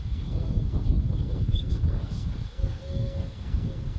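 Wind buffeting the microphone in a continuous loud, low rumble. A short steady tone sounds faintly about three seconds in.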